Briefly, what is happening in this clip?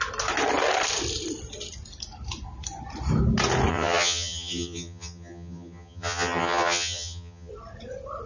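Small plastic toy cars rolling one after another down a plywood board ramp and across a concrete floor.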